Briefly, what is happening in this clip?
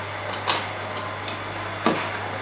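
A dozen or so light, irregular clicks and taps of a screwdriver and fingers working the screw terminals of a small amplifier board while speaker wires are fastened in, over a faint steady low hum.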